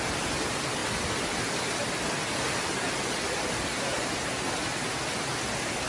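Fast-flowing floodwater rushing down a street, a steady, unbroken rush of water noise.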